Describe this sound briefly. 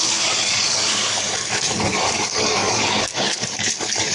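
Shark vacuum cleaner running with its crevice tool in a pile of fluff, popcorn kernels and craft bits on carpet: a steady rush of suction with scattered clicks and rattles as hard bits are pulled up the hose.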